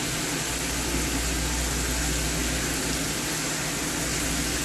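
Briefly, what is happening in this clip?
Dough pieces deep-frying in hot oil in a frying pan: a steady sizzle and bubbling hiss as more pieces are dropped in one at a time. A low hum runs underneath.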